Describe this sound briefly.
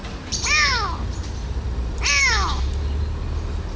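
A tiny kitten meowing.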